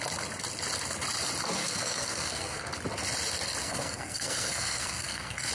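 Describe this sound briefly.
Water gushing from a fish-stocking discharge pipe and splashing into a lake: a steady rush with a few sharper splashes as trout drop out of the pipe into the water.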